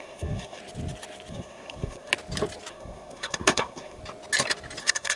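A plastic impeller being pushed onto a drain pump's motor shaft by hand: dull knocks in the first half, then a run of sharp plastic clicks and clatter in the second half as the part goes on and the pump is handled on the workbench.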